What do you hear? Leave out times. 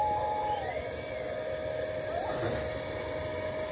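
Battery-powered bubble gun's electric motor and fan running steadily while it blows out a thick stream of bubbles, a constant whine with an airy rush under it.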